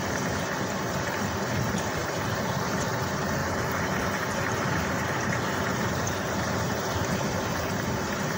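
Steady bubbling, running-water noise of a fish tank.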